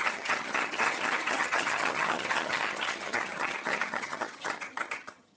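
Applause from a small audience: many hands clapping together, dying away about five seconds in.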